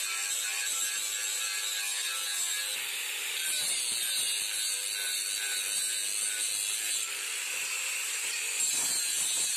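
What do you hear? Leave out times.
Handheld electric angle grinder running steadily, its abrasive disc grinding the steel edge of a kukri blade, a continuous loud grinding hiss over the motor's whine.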